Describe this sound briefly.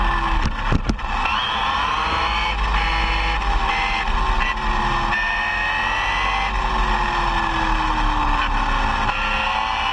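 Arrma Typhon 6S RC buggy's brushless motor and drivetrain whining at speed.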